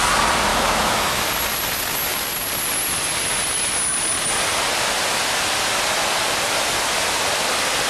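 Large indoor fountain's water rushing and splashing steadily as a curtain of water falls into the basin. It cuts off suddenly near the end.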